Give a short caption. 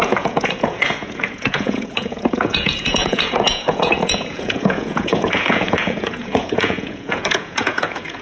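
Marbles clattering down a handmade wooden marble run: a dense, irregular stream of clicks and knocks.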